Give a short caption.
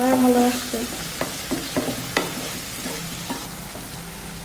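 Onion and garlic frying in hot oil in a pan, sizzling steadily while a spatula stirs and clicks against the pan.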